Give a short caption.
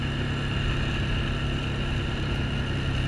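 A small vehicle's engine runs steadily as it rides along a gravel road, under a constant hiss of road and wind noise.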